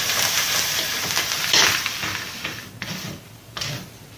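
Roller blind's fabric rustling steadily as it is drawn out across a skylight with a hook pole, with one sharp click a little under two seconds in and two fainter knocks near the end.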